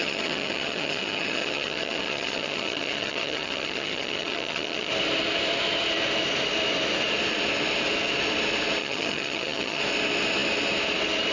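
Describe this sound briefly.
Table saw running steadily while a long radiator pine board is pushed along the fence over the blade, cutting a quarter-inch-deep dado groove.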